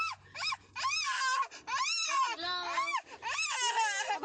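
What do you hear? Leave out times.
A young child crying and whining.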